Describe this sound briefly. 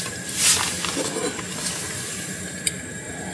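Soft squishy handling and eating sounds as a toasted bun filled with red bean paste is pulled apart and bitten, over a steady faint hiss.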